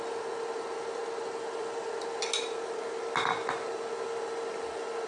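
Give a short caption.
Porcelain spoon and ceramic bowl clinking as white batter is poured and scraped out.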